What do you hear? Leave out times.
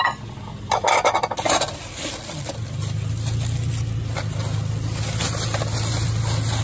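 Ceramic plates clinking and knocking against one another as they are handled and stacked, in irregular clusters of sharp clinks, over a steady low hum.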